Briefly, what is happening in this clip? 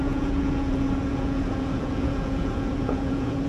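Electric bike motor whining over a steady rushing noise.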